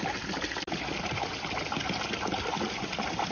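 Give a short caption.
Running water trickling and pouring steadily.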